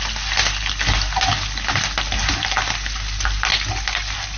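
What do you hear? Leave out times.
Tempering of lentils, mustard seeds, curry leaves and chillies frying in hot oil in a nonstick pan: a steady sizzle with many sharp crackles and pops, and now and then the scrape of a wooden spatula stirring it.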